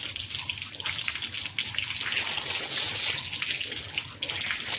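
Water running from a tap into a sink, splashing as hands cup it onto the face. It dips briefly about four seconds in.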